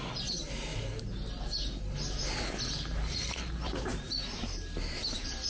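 Small birds chirping: short, high chirps repeating about once a second, over a low steady rumble and a few sharp clicks.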